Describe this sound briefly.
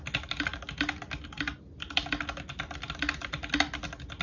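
Fast, continuous typing on a 60% aluminum-case custom mechanical keyboard with lubed vintage Cherry MX Black linear switches and GMK ABS keycaps.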